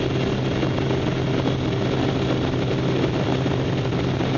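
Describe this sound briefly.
Small jump plane's piston engine and propeller running steadily, heard from inside the cabin as a constant drone with a low hum and a steady higher tone.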